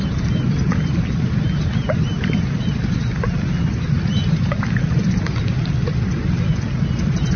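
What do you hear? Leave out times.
Steady low rumble of wind on the microphone.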